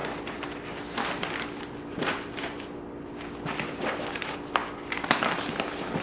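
Large paper plan sheets being leafed through and turned over by hand: irregular rustling and swishing of paper, with several short sharp crackles as sheets flip and settle.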